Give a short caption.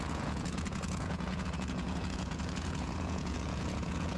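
Nitro Funny Car's engine idling steadily and loud as the car rolls back toward the starting line.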